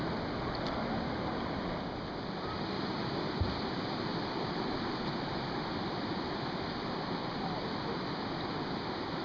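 River water rushing steadily over shallow rapids and rocks, with one brief low bump a little over three seconds in.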